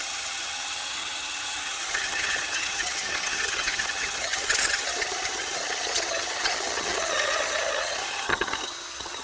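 Cordless drill with a step drill bit running steadily, enlarging a hole in a scooter's metal rear frame. The motor whine dips slightly in pitch under load partway through, with a few sharp clicks from the cutting, and stops abruptly near the end.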